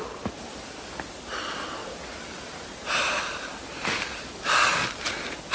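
A man's breaths, quiet puffs about one every second and a half.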